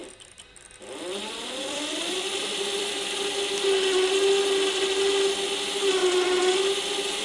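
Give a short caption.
Electric motor and geared 8x8 drivetrain of a ScaleART MAN TGS RC truck whining as it spins all wheels with every diff lock locked.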